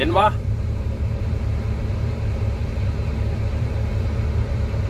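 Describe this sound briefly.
Hydraulic excavator's diesel engine running steadily, heard from inside the cab as an even low rumble.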